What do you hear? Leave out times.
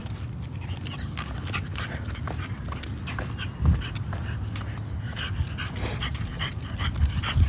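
French bulldog panting as it walks on a leash, with many short irregular clicks and a few low thumps.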